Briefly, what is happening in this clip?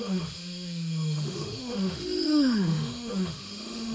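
Lions roaring in a bout that starts with a few low moans and builds into a run of full roars, one after another.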